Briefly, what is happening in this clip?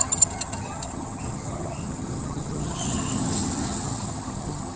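Steady low hum and background noise.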